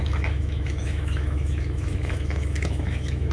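A cat eating dry kibble: irregular small crunches and clicks as it picks up and chews the pieces, with a sharper click near the end, over a steady low hum.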